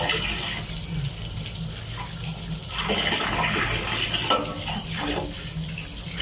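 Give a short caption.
Water running from an outdoor tap and splashing into a plastic basin as stainless steel pots and a kettle are rinsed and scrubbed by hand.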